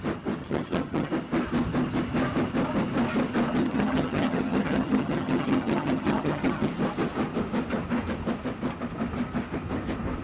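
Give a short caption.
Hunslet Austerity 0-6-0 saddle tank No. 198 steam locomotive starting away with its train. Its exhaust beats begin well spaced and quicken steadily as it gathers speed, loudest as it passes close, with the carriages' wheels clattering on the rails behind.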